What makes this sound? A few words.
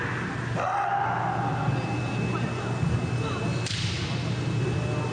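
kendo match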